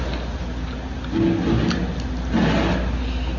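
Fingers picking sushi out of a clear plastic clamshell takeout tray, with light handling and rustling of the plastic and two brief louder handling noises about a second and a half and two and a half seconds in, over a steady low hum.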